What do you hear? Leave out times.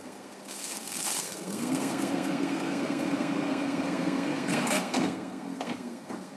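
Minipack Minima bell-type shrink-wrapping sealer running a cycle.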